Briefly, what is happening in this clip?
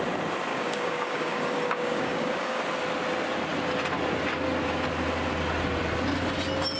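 JCB tracked excavator's diesel engine running steadily under load with a constant hum, while the bucket digs and scrapes through rocky soil with scattered knocks of stone.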